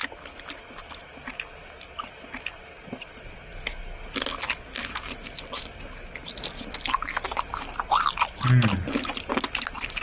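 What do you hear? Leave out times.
Close-miked mukbang eating of squid: rapid, wet clicking and smacking chewing sounds.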